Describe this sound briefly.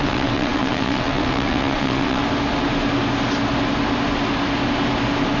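Steady background hum: a constant low drone holding one steady tone over an even hiss, with no change throughout.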